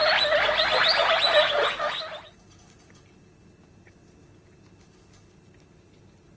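Guinea pig wheeking, a dense run of short squeaky calls several a second, which cuts off suddenly about two and a half seconds in. Then it is nearly quiet, with faint soft clicks of a baby guinea pig nibbling lettuce.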